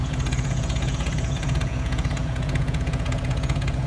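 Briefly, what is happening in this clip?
Tractor engine running at a steady idle, an even low rumble.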